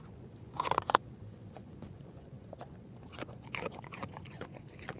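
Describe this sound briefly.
An English Setter crunching and chewing a raw carrot: irregular crisp crunches with quieter gnawing between.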